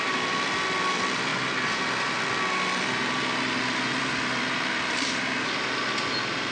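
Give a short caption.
Red TYM compact diesel tractor engine running steadily under load as its front loader grapple lifts and carries heavy log sections.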